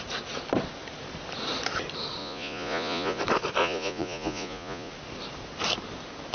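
Large knife cutting raw beef on a wooden chopping block. The blade knocks sharply on the wood a few times, with softer scraping and rubbing as the meat is sliced and trimmed between the knocks.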